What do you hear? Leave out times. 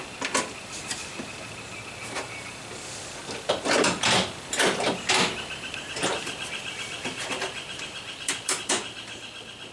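Small metal parts and hand tools clicking and knocking as a shifter-boot trim plate is fitted and fastened on a race car's shift tunnel.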